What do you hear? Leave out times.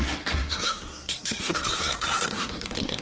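Footsteps crunching and crackling over grit and debris on a concrete floor.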